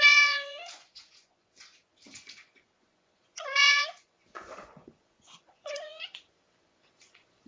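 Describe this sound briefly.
Cats meowing.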